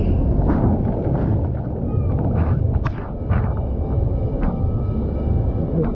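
Rider on a foam mat sliding down a water slide: a loud, steady rush and rumble of water and mat on the slide, broken by several sharp knocks or splashes.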